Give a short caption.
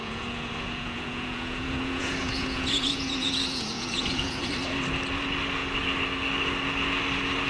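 Electric go-kart's drive motor whining steadily at racing speed, its pitch dipping briefly a few times as the kart slows for corners.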